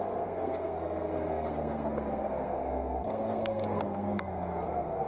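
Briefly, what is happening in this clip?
UAZ off-roader's engine revving up and down under load as it crawls up a steep muddy slope, with scattered sharp knocks and cracks.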